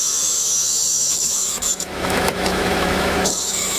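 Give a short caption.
Wood lathe running with a steady hum while a hand-held turning tool cuts a spinning wooden spindle, a continuous scraping, shaving noise.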